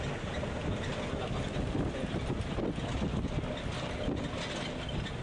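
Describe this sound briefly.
Open tour tram running along, its low rumble mixed with wind buffeting the microphone.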